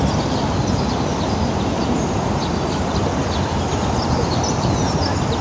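Harbourside ambience: water lapping against the concrete seawall and pier under a road flyover, over a steady low traffic rumble, with small high ticks and chirps scattered through it.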